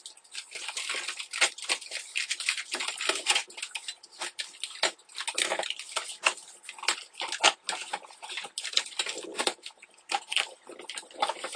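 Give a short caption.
Aluminium foil tape crinkling and tearing as it is pulled out, pressed down and cut along the edges of a cardboard box, a run of irregular crackles and small taps.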